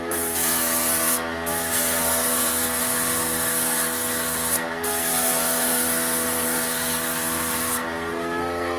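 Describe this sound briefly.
An airbrush spraying in three long bursts of hissing air.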